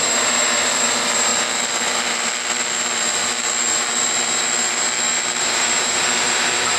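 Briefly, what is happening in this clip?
Electric quadcopter motors and propellers buzzing steadily as a DJI F450 quadcopter hovers.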